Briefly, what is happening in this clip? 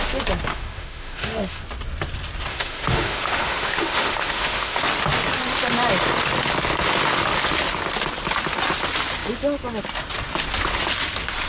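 Dry banana leaves and stems rustling and crackling as a banana bunch is cut down with a machete.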